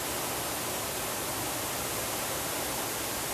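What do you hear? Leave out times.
Water pouring over a low dam in a wide, steady rush.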